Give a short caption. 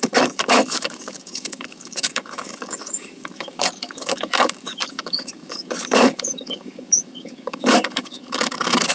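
Hands handling and knotting crafting rope on a wooden workbench: irregular rustles with light knocks and clicks.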